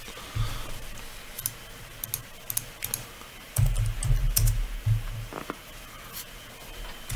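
Hockey trading cards being handled and flicked through by hand: faint, scattered light clicks of card stock, with soft handling bumps from about three and a half seconds in.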